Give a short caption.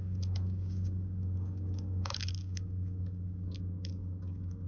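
Eurasian tree sparrows pecking at seed in plastic feeding trays: irregular sharp clicks and crunches of beaks striking the tray and cracking seeds. A steady low hum runs underneath.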